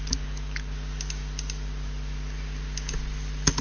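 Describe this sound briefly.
A few scattered computer mouse clicks.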